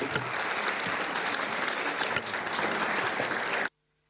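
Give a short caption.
Audience applauding steadily.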